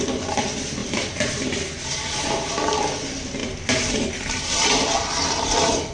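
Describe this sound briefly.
A long metal ladle stirring roasted peanuts into thick hot syrup in a large iron kadai, mixing them for peanut chikki.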